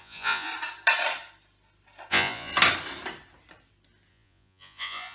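Plates clattering and clinking against each other and the dishwasher rack as they are lifted out and stacked, in four bursts with short quiet pauses between.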